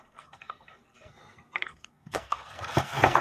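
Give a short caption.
Hands and a screwdriver working on a wooden cuckoo clock case: scattered small clicks and taps of metal and wood.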